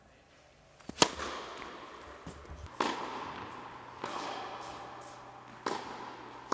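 Tennis balls struck by racket and bouncing on the court: a sharp loud pop about a second in, then four more smacks, each echoing around a large indoor tennis hall.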